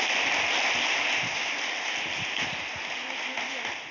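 Audience applause, gradually fading.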